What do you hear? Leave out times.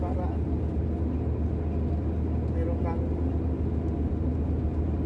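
Heavy truck driving at highway speed, heard from inside the cab: a steady low drone of engine and road noise. A faint voice comes and goes now and then.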